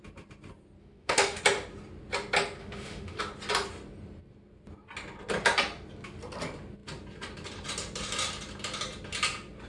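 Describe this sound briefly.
Irregular metallic clinks, taps and rattles as a microwave oven's magnetron is worked loose and lifted out of its sheet-metal cabinet.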